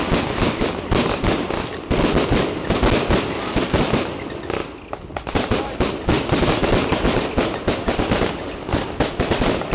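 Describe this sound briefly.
Fireworks display.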